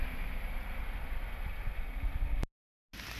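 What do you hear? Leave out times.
Wind rumbling on the microphone over the low running of truck engines.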